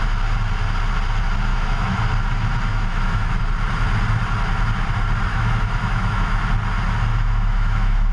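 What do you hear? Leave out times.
Luscombe light aircraft's engine and propeller running steadily on approach, with a deep rumble underneath.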